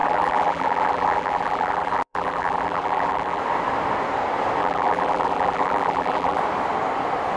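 Bucharest Metro train running between stations, heard from inside the car: steady running noise from the wheels and motors in the tunnel. About a third of the way in there is a momentary dropout to silence.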